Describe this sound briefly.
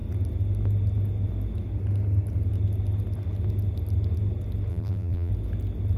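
A cat lapping raw egg yolk from a bowl, its tongue making faint wet clicks over a steady low rumble.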